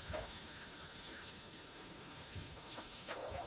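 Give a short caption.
Steady, high-pitched insect chorus droning without a break, with faint chewing and mouth sounds from a man eating.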